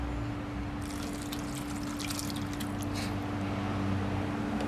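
Pla ra (fermented fish liquid) being poured into a metal cooking pot, splashing and trickling onto the herbs, the pour picking up about a second in. A steady low hum sits underneath.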